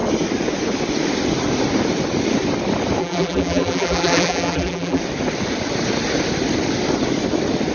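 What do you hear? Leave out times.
Sea surf breaking on a sandy shore: a continuous foamy wash of waves.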